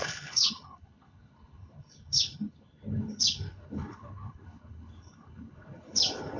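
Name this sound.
bird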